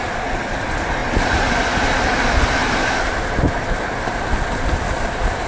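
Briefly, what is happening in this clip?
A passenger train's carriage running along the track, heard from beside the coach window: a steady rolling rumble of steel wheels on rail, with a high hum and a few sharp clicks from the wheels crossing rail joints.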